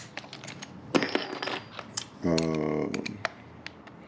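Irregular light metallic clicks and clinks of hand tools and hardware as nuts and bolts are worked on, with one sharper ringing clink about a second in.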